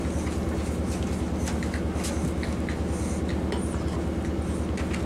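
Puppies scuffling, their paws scratching and pattering on a rug and cushion in scattered small clicks and scrapes, over a steady low hum.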